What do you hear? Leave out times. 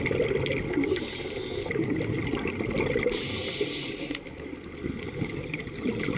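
Scuba diver breathing through a regulator underwater.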